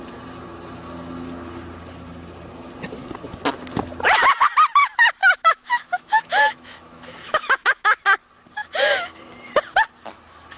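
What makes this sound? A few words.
horse fart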